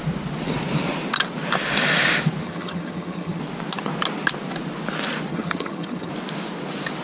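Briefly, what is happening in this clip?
Airsoft Sten gun being handled.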